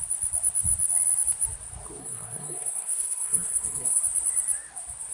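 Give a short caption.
Insects trilling steadily, a high, finely pulsing buzz, over low rumbling on the microphone and a few faint clicks.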